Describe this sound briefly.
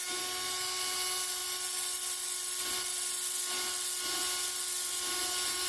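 Cordless drill running at a steady speed with a flap wheel, sanding the raised ridges off a glue-on pipe coupling: a steady whine over a grinding hiss.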